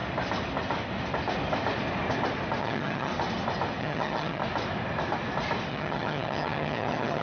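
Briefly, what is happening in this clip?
Freight train of covered hopper wagons rolling past close by: a steady, loud rolling noise from the wagon wheels on the rails, with frequent clicks as the wheels cross the rail joints.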